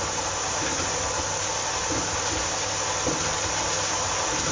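Kitchen stand mixer's motor running steadily as it kneads sausage-meat filling: an even hiss with a low hum underneath.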